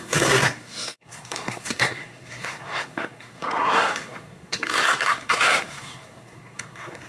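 Cardboard shipping box being cut and torn open by hand: scraping and ripping of cardboard and tape in several noisy bursts, loudest at the start and again about five seconds in, trailing off near the end.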